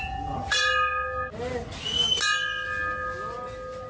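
Temple bell struck three times, near the start, under a second later and again about two seconds in. Each strike rings on with a long, slowly fading tone.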